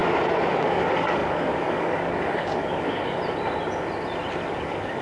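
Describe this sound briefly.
Passenger train coaches running away on the rails, their wheel rumble fading steadily.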